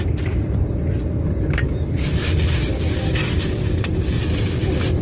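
Steady low outdoor rumble with a few light clicks and a short rustling hiss about two to three seconds in, from fishing tackle and a plastic bag being handled.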